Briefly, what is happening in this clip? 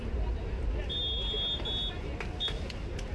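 Outdoor ambience at a beach volleyball court.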